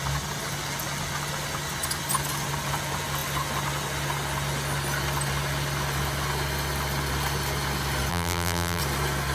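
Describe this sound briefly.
Komatsu D20P bulldozer's diesel engine running steadily under work.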